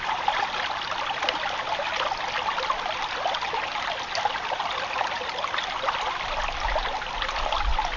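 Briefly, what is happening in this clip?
Shallow forest stream trickling and bubbling steadily over rocks, a continuous even babble.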